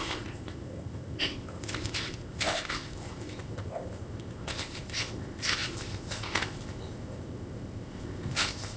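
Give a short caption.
Small plastic zip-lock bags of diamond-painting drills crinkling and rustling in short, scattered bursts as they are picked up and sorted by hand.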